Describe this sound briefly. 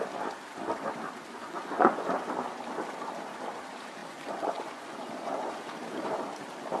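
Thunderstorm rain.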